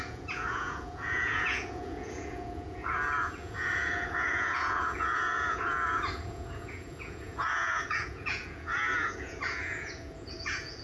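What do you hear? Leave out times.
Crows cawing again and again in the dawn woods, many harsh calls following one another. Behind them a faint steady hum slowly falls in pitch.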